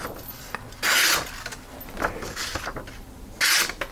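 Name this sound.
knife cutting paper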